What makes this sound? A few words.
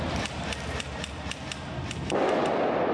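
airsoft gun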